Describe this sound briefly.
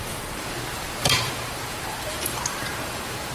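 Small parts clicking and tapping against a rifle trigger pack as it is put back together.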